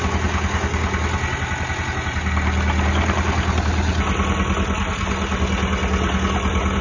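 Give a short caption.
Komatsu D20P bulldozer's diesel engine running steadily.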